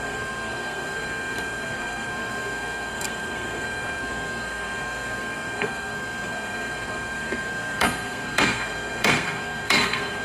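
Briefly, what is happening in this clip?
Hand hammer striking a hot claw hammer head on a steel-plate anvil, forging it down into a hatchet blade.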